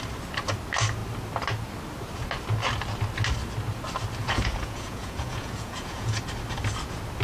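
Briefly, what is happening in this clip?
Irregular sharp plastic clicks and taps from a monitor being handled while a dash-mount bracket is slipped into its back.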